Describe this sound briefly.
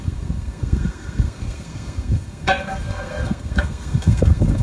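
Stamped steel automatic transmission pan being lifted and held up against the transmission by hand to be bolted back on: scattered light clunks and scraping.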